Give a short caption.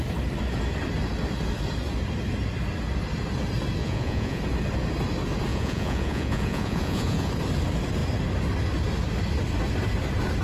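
Long freight train rolling past.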